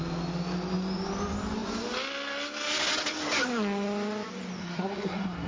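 Turbocharged Honda B16 four-cylinder accelerating hard, its engine note and a high turbo whine climbing over the first two seconds, then a rush of noise midway as the pitch drops and it pulls away.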